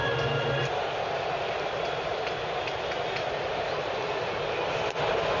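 Ballpark crowd noise, steady and fairly quiet, with a low hum that stops about half a second in. About four and a half seconds in there is a single sharp pop as the pitch smacks into the catcher's mitt for a ball.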